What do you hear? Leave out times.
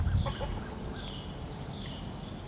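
Summer insect chorus.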